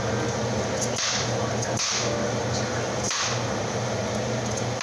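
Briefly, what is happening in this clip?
Kitchen knife cutting potatoes on a plastic cutting board: several irregular, sharp knocks as the blade goes through and strikes the board.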